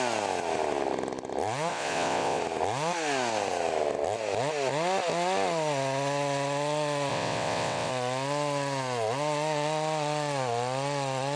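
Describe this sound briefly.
Ported Earthquake 38cc two-stroke chainsaw revved up and down several times.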